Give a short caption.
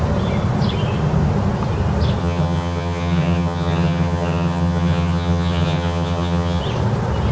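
Outdoor background sound: a steady low rumble with many short, high chirps from small birds scattered throughout, and a couple of faint clicks.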